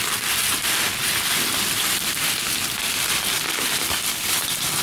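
Plastic bubble wrap crinkling and rustling as it is pulled and unfolded by hand, with many small sharp clicks throughout.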